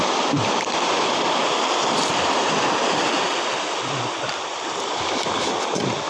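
Steady rush of sea surf breaking and washing on the shore. There are brief voice sounds near the start and again near the end.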